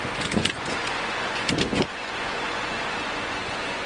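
Steady outdoor street noise like passing traffic, with brief low knocks or murmurs about half a second and two seconds in.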